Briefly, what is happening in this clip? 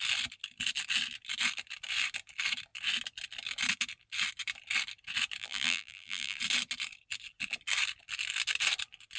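A 5x5 Rubik's cube being turned quickly by hand: a dense run of clicking and scraping as the layers rotate.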